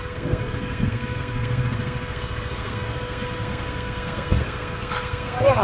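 Single-cylinder motorcycle engine running at low speed, a steady low pulsing rumble.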